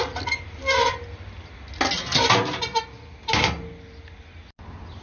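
Steel key drop box's hinged slot being worked, with several sharp metal clanks and a ringing metallic tone. After that comes a steady low outdoor rumble.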